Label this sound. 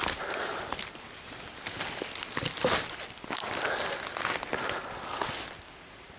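footsteps in leaves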